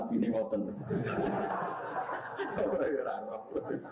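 Speech with chuckling laughter running through it.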